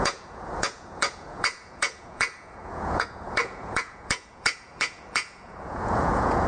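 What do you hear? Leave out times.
Hammer blows on a freeze plug driver, driving an expansion plug into a core hole in a small-block Chevy 350 engine block.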